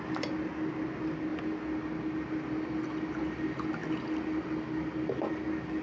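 Runny slime mixture of white glue, water and detergent activator being stirred with a plastic spatula in a glass bowl: wet stirring, over a faint steady hum, with a light knock about half a second in and another a little after five seconds.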